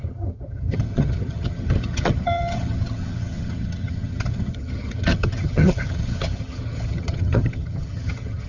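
Car running, heard from inside the cabin: a steady low rumble that sets in about half a second in, with a few clicks before it, a short beep about two seconds in, and scattered knocks.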